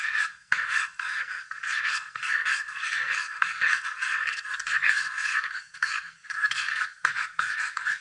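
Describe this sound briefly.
Metal spoon stirring an oil and spice mixture in a ceramic bowl, scraping round the bowl in quick continuous strokes with short pauses.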